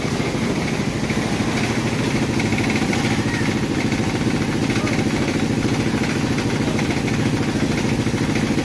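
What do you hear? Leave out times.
A small engine or motor running steadily with an even, rapid pulse and no change in speed.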